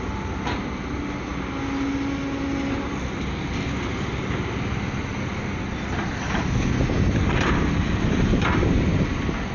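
Kobelco long-reach excavator running, its engine and hydraulics working as the bucket is lowered and dragged through the soil of the bank. Two louder scrapes come about a second apart in the last third.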